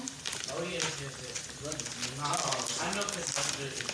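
Empanadas frying in a pan of hot oil: a steady sizzle with frequent sharp pops and crackles, under a person's voice talking.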